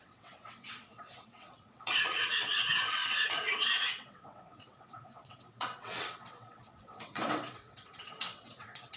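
A wooden spatula worked around the inside of a kadai of heating oil, a loud scraping rush of about two seconds that starts and stops sharply. A couple of sharp knocks follow as a utensil is set down on the steel gas stove.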